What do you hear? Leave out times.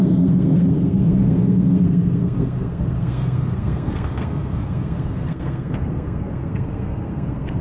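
Passenger train running, heard from inside the carriage: a steady low hum and drone.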